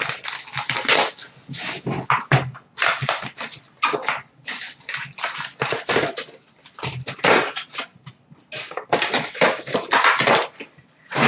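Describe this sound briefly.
Trading-card pack wrappers being torn open and crinkled, and cards being handled: a run of irregular crackling rustles and ticks.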